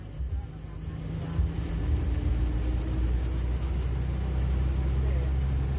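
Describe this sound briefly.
A bus engine running, heard from inside the driver's cabin, with a faint whine that rises as the bus picks up speed.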